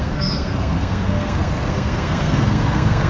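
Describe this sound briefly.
Town street ambience.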